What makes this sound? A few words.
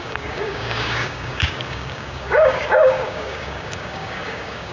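dog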